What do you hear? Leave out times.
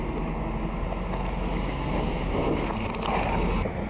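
Car tyre rolling slowly onto a large plastic soda bottle on gravel.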